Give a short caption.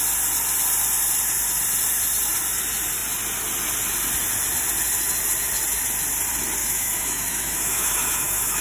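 Pressure washer wand blasting high-pressure water onto brick steps: a steady hissing spray.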